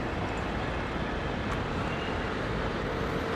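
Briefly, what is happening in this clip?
Steady city road traffic noise.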